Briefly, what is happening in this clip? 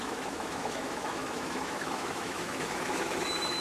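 Water gushing steadily out of the ballast tank under a car of the water-balanced Lynton & Lynmouth Cliff Railway into the track drain, the car's tank being emptied at the station.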